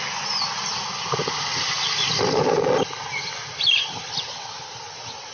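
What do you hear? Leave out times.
A dog barking.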